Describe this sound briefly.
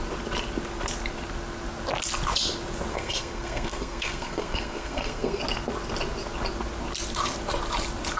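Chewing and biting into a fried cheese ball.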